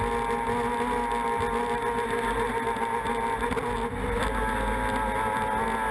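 Racing outboard motor on a tunnel raceboat running flat out at a steady high pitch, with the hiss of spray and rushing water around the lower unit. About four seconds in it briefly dips, then carries on at a slightly changed pitch.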